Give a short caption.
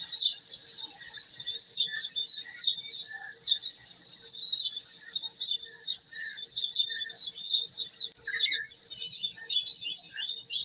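Many small birds chirping and twittering rapidly and continuously, over a faint steady hum.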